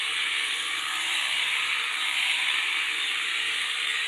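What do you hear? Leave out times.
Corded electric animal clippers running steadily with a continuous buzz as they shear a goat's coat.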